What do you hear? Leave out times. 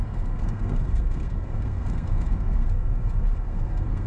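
Car driving at around 25 mph, heard from inside the cabin: a steady low rumble of engine and tyres on the road.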